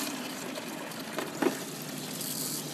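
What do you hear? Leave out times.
Water running out through the drain hole in the bottom of a shallow basin and pouring into a plastic bucket below.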